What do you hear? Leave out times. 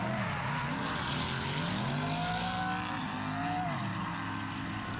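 Drift cars' engines revving up and falling back over and over, several at once and overlapping, with a steady hiss over the top.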